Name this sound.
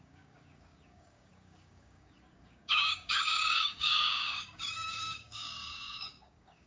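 rooster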